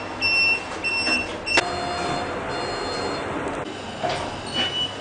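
Otis elevator beeper sounding short, high, evenly spaced beeps, about two a second. A click comes about one and a half seconds in, and a second run of slightly higher-pitched beeps starts about four and a half seconds in.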